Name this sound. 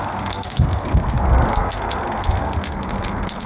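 snow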